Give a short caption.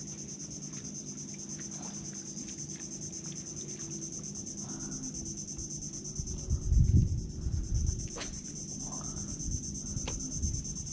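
A steady, high-pitched drone of insects, crickets or the like, calling from the mangroves, over low handling rumble.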